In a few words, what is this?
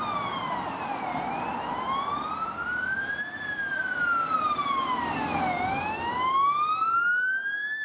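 ambulance siren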